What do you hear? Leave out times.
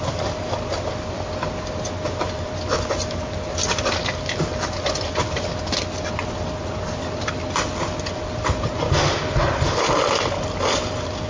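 White-tailed deer stepping through dry fallen leaves: scattered, irregular crunches and rustles.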